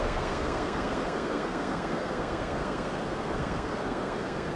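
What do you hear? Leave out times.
Steady rush of a rocky trout river's current flowing over and around boulders.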